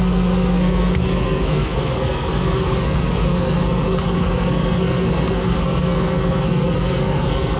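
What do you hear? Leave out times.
Cabin noise of a Boeing 717-200 taxiing: a steady rumble from its two rear-mounted Rolls-Royce BR715 turbofans at low taxi power.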